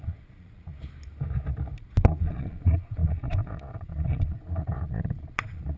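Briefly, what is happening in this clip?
Irregular low rumble of handling noise and wind on the camera's microphone as the camera is swung about, with a few sharp knocks.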